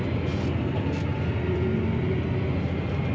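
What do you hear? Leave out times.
Claas Arion 650 tractor's six-cylinder diesel engine running steadily under load while driving over a grass silage clamp to compact it, heard from inside the cab.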